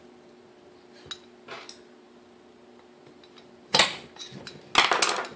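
Metal parts of a KitchenAid A9 coffee mill's motor assembly clinking and scraping against the housing as the assembly is worked loose and pulled out: a few light clicks, then two loud spells of rattling and scraping about three and a half and four and a half seconds in.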